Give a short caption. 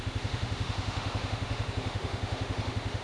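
ATV engine idling, a steady, even low putter.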